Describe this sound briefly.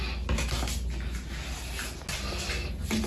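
Plastic toiletry bottles and tubes being handled and set down on a tiled shower shelf.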